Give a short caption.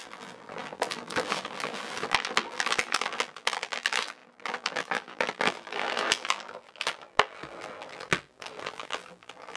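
Clear plastic packaging crinkling and crackling as action figures are handled and worked out of their plastic bags and blister tray, a dense irregular run of small crackles and clicks.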